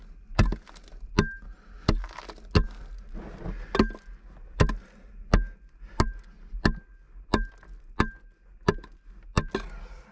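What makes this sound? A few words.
pick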